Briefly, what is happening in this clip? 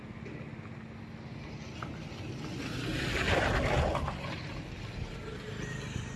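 Road traffic going by.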